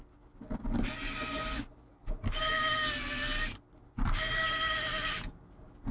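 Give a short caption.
Pen-style electric precision screwdriver tightening the screws of a laptop's bottom cover.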